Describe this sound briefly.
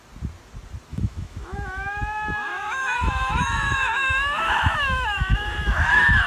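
Two lynx yowling at each other over territory: long, wavering howls that rise and fall in pitch.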